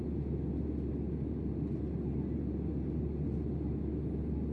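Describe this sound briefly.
Steady low rumble of engine and airflow noise inside the cabin of an Airbus A320 airliner in cruise, heard from a window seat.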